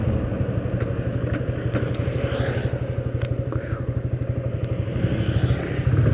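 TVS Apache RTR 160 2V's single-cylinder engine running at low revs as the motorcycle rolls to a stop, then idling with an even, rapid pulse. The revs pick up slightly near the end.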